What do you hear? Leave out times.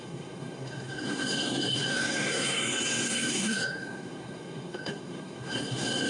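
Knife blade of CPM M4 steel drawn across a wet 600-grit DMT diamond sharpening plate.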